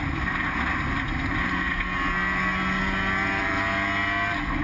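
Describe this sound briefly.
Mazda RX-7's rotary engine running hard at racing speed, its note rising steadily under acceleration and falling back several times as the car slows for corners, over constant road and wind noise.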